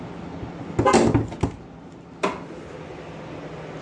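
A few short knocks and clicks, clustered about a second in with one more a little later, over a low steady hum.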